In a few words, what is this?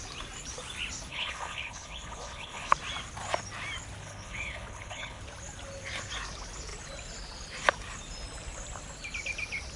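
birds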